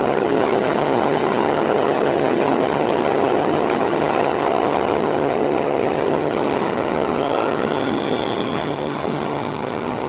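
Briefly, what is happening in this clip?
R62 subway car running at speed through a tunnel, heard from inside the car: a steady rumble of wheels on rail with clicks over rail joints.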